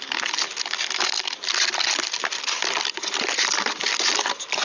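Packaging being handled and pulled open during an unboxing: continuous crinkling and rustling with many small crackles and clicks.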